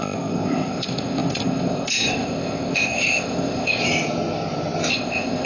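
Eating utensil clinking and scraping against a plate: about half a dozen sharp clinks, the loudest about two seconds in, with brief scrapes, over a steady low hum.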